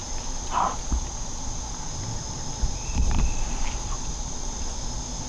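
Steady high-pitched drone of insects, with uneven low rumble on the microphone and a brief higher sound about half a second in.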